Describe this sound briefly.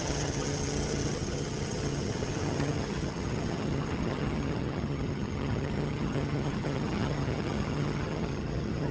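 Racing kart engine heard onboard, its revs dropping and climbing slowly as it brakes for and accelerates out of corners, under heavy wind noise on the microphone.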